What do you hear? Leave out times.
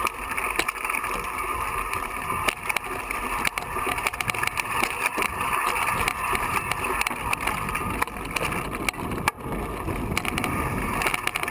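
Mountain bike riding over a loose, rocky trail, heard from a handlebar-mounted camera.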